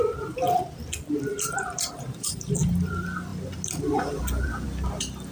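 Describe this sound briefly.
Close-miked chewing, wet mouth smacks and squishing of a person eating rice and fish curry by hand.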